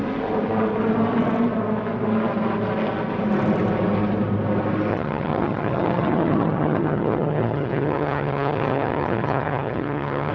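Eurocopter AS532UL Cougar (Super Puma) twin-turbine helicopter in flight: its main rotor and turbines make a steady, even drone made of many layered tones.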